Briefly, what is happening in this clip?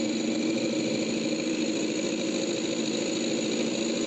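Electric hand mixer running steadily, its beaters whipping egg whites in a glass bowl toward stiff peaks.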